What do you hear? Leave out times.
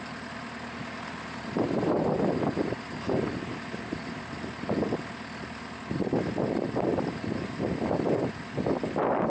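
JCB skid-steer loader's engine running steadily while holding a loaded Bagster bag of wooden posts up on its pallet forks.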